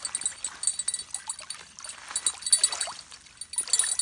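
Small bell on a fishing rod jingling in several short bursts, with a landed striped bass flopping on the gravel.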